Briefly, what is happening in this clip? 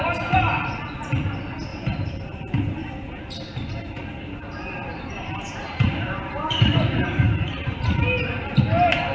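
Basketball bouncing on a hardwood gym court during play, with players and spectators calling out in the echoing gym.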